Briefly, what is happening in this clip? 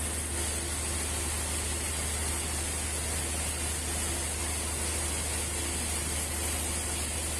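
Stationary engine that drives a band sawmill, running steadily with a low hum.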